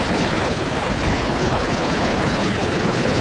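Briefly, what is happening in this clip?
Ocean surf breaking and washing over shoreline rocks, a steady rushing wash, with wind on the microphone.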